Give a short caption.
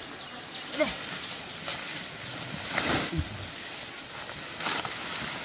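Rural outdoor ambience.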